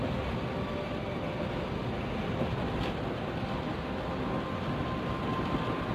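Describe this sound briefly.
An intercity coach bus on the move: a steady engine and road rumble with faint whining tones running through it.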